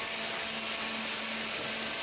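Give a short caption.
Hydraulic waste-paper baler and its inclined chain feed conveyor running, a steady mechanical noise with a constant hum as paper is carried up and dropped into the baler's hopper.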